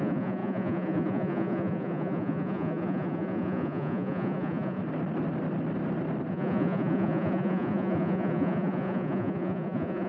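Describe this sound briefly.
Honda CB400SS air-cooled single-cylinder engine running as the motorcycle is ridden at steady speed, heard from the rider's position under a steady rush of wind and road noise.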